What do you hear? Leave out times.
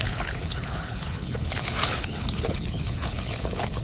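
Small live fish flapping in a shallow metal basin as hands rummage through the wet heap, making irregular soft wet pats and light clicks.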